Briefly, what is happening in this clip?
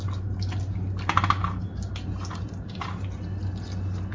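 Marinated chicken pieces being pressed and spread by a gloved hand in a pot: irregular wet squelches and sticky clicks. A steady low hum runs underneath.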